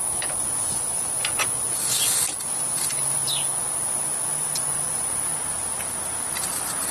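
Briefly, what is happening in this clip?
A steady high-pitched insect chirr outdoors, with scattered light clicks and taps of a grease gun and its hose coupler being handled and fitted to the grease fittings of a golf cart's front steering linkage.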